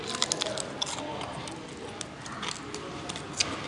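Biting and chewing crispy fried chicken batter: a run of sharp, irregular crunching crackles.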